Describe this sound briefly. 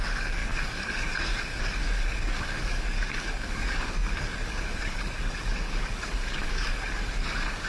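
Sea kayak being paddled: the paddle blades dip and splash with the strokes, and water washes along the hull, over a steady low rumble of wind on the microphone.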